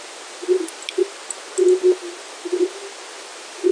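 Steady hiss from a streaming microphone's noise floor, before noise suppression is switched on, with a few faint short low sounds and a single small click about a second in.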